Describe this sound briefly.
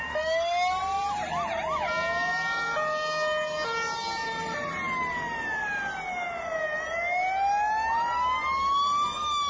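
Sirens of several fire engines sounding at once.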